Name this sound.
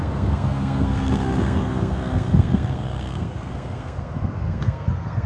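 motor vehicle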